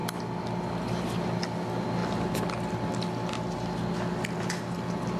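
Steady machine hum, with scattered light clicks and squishy sounds of fried chicken and food being eaten and handled in paper packaging.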